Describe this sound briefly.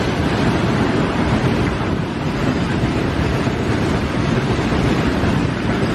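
An electric-hauled goods train running past close by: a steady, loud rumble and clatter of locomotives and covered freight wagons on the track, with heavy wind noise on the microphone.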